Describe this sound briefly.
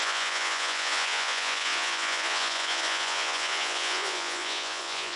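An audience of schoolchildren applauding.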